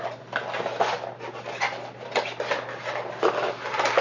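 Cardboard gift-set box being handled: its lid and insert rubbing, sliding and knocking on a wooden table in a run of irregular scrapes and taps.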